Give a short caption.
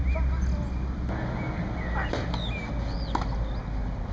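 Tennis ball being hit back and forth in rallies.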